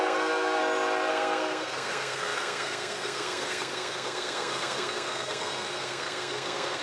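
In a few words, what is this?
freight train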